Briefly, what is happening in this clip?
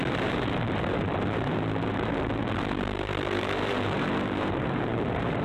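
Engines of a group of quad bikes running as they ride past in a line, the pitch rising and falling as riders rev and ease off.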